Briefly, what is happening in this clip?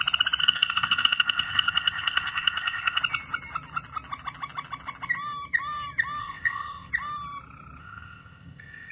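Waterslager canary singing.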